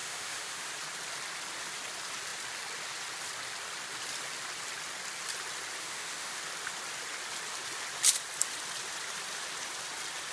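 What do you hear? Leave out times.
Shallow creek water running steadily over stones. A few sharp clicks sound over it.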